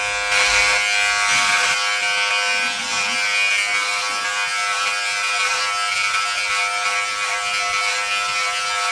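Philips BodyGroom 7000 body groomer's trimmer end, set to the 5 mm comb, running with a steady electric buzz as it trims long chest hair. The buzz turns harsher for a moment from about half a second to one and a half seconds in.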